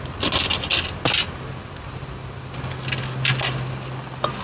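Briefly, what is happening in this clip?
Hands working with a flower pot and potting soil: scattered rustles, scrapes and light knocks.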